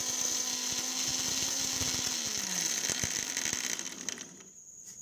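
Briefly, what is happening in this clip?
Kitchen mixer grinder grinding dry roasted gram to powder.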